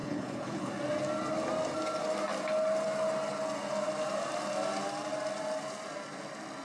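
Terex Fuchs MHL 250E wheeled material handler driving, its engine and hydraulics running with a steady whine that rises slightly about four and a half seconds in. Faint short beeps repeat in the background, and there is a single sharp knock about two and a half seconds in.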